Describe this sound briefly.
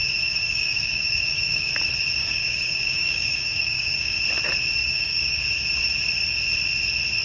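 Steady insect drone in the forest: one unbroken high-pitched whine with overtones. It runs over a low rumble, with a few faint brief sounds scattered through it.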